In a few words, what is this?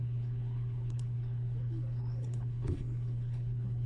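hum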